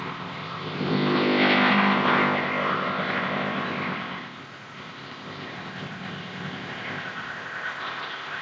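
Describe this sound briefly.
Traffic passing on the highway.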